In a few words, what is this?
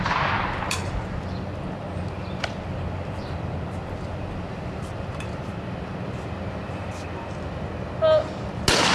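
shotgun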